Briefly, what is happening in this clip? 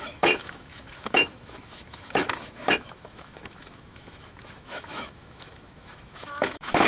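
Knife and cleaver strokes knocking on thick wooden chopping blocks as tomatoes are sliced and pork is chopped.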